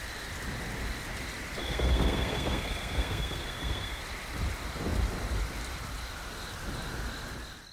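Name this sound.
thunderstorm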